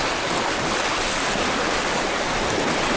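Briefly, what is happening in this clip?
Small waves washing onto a sandy beach.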